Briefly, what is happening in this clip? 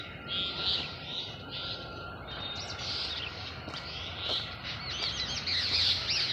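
Birds chirping and calling over and over.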